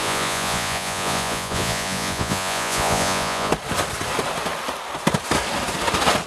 Snowy Pushing
moving, pushing, push, snow